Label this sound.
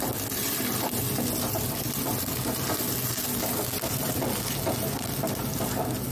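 frying food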